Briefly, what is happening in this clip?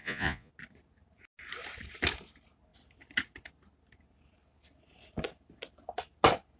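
Cardboard packaging and a plastic display base being handled: rustles and clicks.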